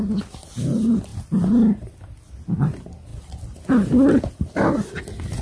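A dog making a series of short whining cries that slide in pitch, about six of them, the loudest a little after three and a half seconds in.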